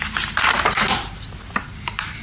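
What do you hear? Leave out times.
Stiff paper pages of a 1962 sticker album being turned by hand.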